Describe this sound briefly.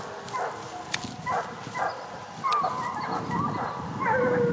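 Dogs barking and baying after a bear they have just taken off after.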